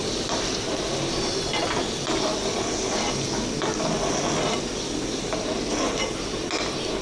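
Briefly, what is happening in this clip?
Steel spoon clicking and scraping against a small nonstick kadai and a glass plate as fried cashews are scooped out of hot ghee: about eight sharp, irregular taps.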